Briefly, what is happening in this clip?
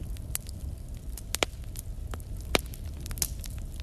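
Fire crackling.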